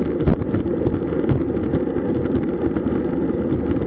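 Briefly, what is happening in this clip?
Steady rush of wind and road noise on the microphone of a camera riding on a moving road bike.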